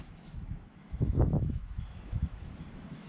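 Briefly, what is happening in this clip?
Wind buffeting the microphone in irregular low gusts, with a few sharp scuffs or knocks.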